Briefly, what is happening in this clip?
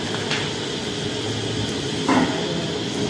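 Steady room noise, a hum with hiss.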